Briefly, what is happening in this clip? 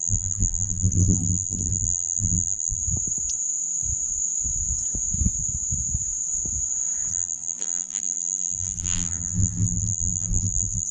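A steady, high-pitched drone of insects in the marsh grass.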